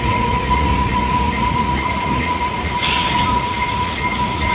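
Amtrak Cascades Talgo 8 trainset pulling out and rolling away: a low rumble of the train running, with a steady high-pitched tone over it.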